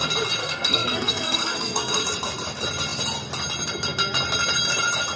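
Continuous bell-like metallic ringing and jingling, many high tones held over a busy clinking texture, with the metal sound of a parichamuttu kali sword-and-shield dance.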